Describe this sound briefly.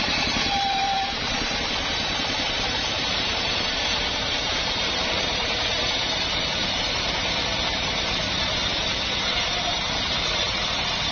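Engine-driven band sawmill running steadily, its motor and blade going at an even, unchanging pace.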